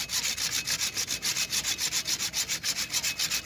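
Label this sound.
hand saw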